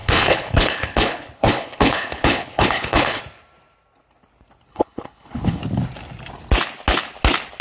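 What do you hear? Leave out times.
Rapid handgun fire at a shooting stage.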